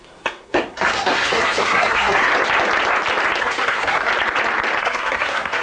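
Audience applause: a few scattered claps, then the whole audience joins in about half a second in and keeps clapping steadily.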